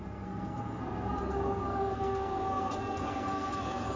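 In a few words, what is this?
freight train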